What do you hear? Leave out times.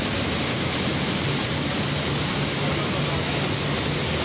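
Vibro separator running: a steady machine hum under a loud, even rush of grain pouring from its outlet chute into a bucket.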